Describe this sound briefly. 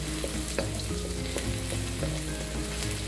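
Chopped garlic sizzling as it sautés in hot oil in a wok, stirred with a wooden spatula that knocks and scrapes against the pan now and then.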